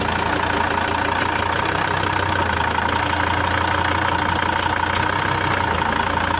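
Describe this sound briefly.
Volvo D5 five-cylinder turbodiesel idling steadily, heard from beneath the car beside the transmission torque rod.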